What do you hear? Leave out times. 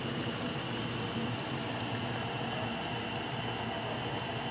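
Pork dinuguan stew simmering in a pan on the stove.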